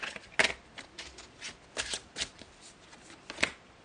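A tarot deck being shuffled in the hands: a string of irregular card clicks, with a few louder ones near the middle and just before the end.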